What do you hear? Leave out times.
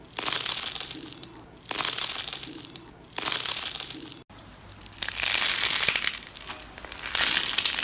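Hands working slime. First come many small crackling pops as foam-bead slime is kneaded.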